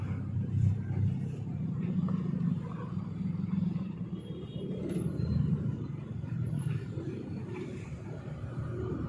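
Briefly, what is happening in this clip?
Mixed road traffic passing close by: small motorcycle and scooter engines with a light pickup truck, cars and a minibus moving slowly past. It makes a steady low engine rumble that swells as vehicles go by.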